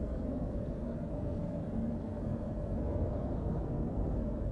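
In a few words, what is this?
choir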